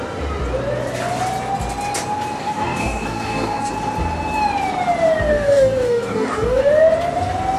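Emergency vehicle siren wailing: one tone held high, then about halfway through falling over some two seconds and sliding back up to its high pitch.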